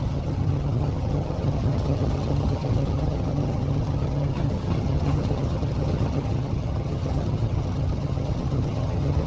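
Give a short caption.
Diesel-electric locomotive engine running steadily, a deep continuous drone with a fast low throb.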